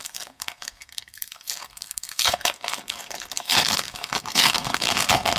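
Wrapper of a hockey trading-card pack crinkling and tearing as it is pulled open by hand, a dense run of crackles that gets louder partway through.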